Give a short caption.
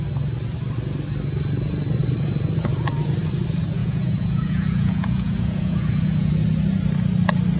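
Low steady motor rumble, like a vehicle engine running close by, growing gradually louder, with a high steady hiss and a few faint clicks.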